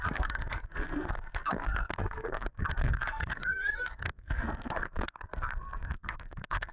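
Underwater audio from a waterproof camera in a swimming pool: churning water and bubbles with many sharp knocks and bumps against the camera, and muffled children's voices, with a warbling squeal about three and a half seconds in.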